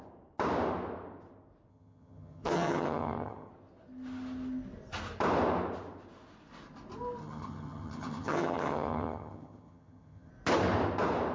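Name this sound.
gunshot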